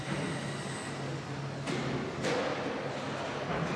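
RC short-course trucks racing on an indoor track: a steady noise of motors and tyres, with two sharp knocks about two and two and a half seconds in, the second the louder.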